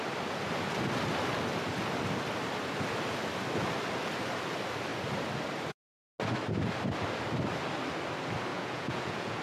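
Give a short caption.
Mountain river rapids rushing steadily over rocks, with wind buffeting the microphone in low bumps.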